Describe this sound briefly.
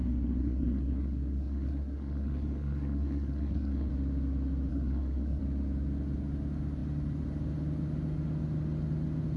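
A vehicle's engine running on the move.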